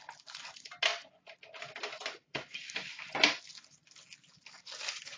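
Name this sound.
wrapper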